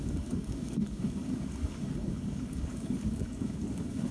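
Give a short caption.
Dog sled gliding over packed snow behind a husky team: a steady rushing scrape from the runners with scattered knocks and rattles from the sled and harness.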